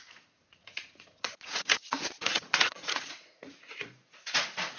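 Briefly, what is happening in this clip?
Paper takeaway delivery bag rustling and crackling in irregular bursts as food containers are unpacked from it.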